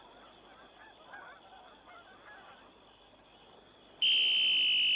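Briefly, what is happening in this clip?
Geese cackling faintly.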